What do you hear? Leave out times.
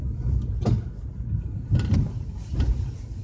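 Mercedes-Benz C 63 AMG's 6.2-litre V8 idling with a steady low rumble, heard from inside the cabin.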